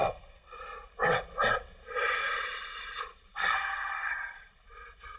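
Breathy, wheezing laughter without words: a few short gasps, then two longer hissing breaths of about a second each.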